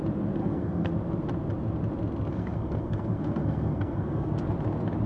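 Steady low rumble of outdoor background noise, like distant traffic, with a few faint clicks.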